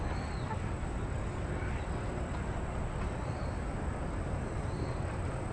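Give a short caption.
Insects trilling.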